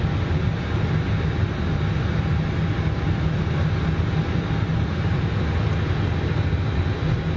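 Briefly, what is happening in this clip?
Steady cockpit noise of an Airbus A320 rolling on the ground after landing: a loud low rumble with hiss above it and faint steady tones running through it.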